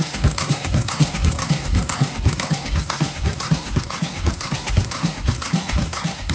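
6 hp International Harvester Mogul single-cylinder stationary engine running unmuffled on gasoline, giving a steady, even chuffing beat of exhaust and crank knocks, about two strong beats a second. This is the engine's first run after restoration.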